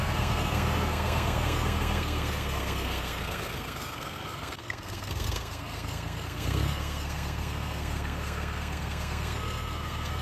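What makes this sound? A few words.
tractor engine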